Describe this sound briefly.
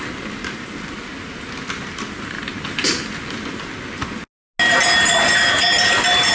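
Steady rain hiss.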